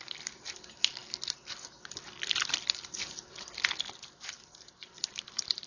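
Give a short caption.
Clear slime packed with pink and blue beads being squeezed and pressed in the hands: dense crackling and popping in repeated squeezes, with wet squishing between them.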